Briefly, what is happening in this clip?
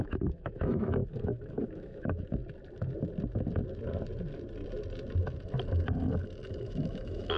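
Underwater ambience: a muffled low rush of moving water with many sharp clicks and knocks scattered through it.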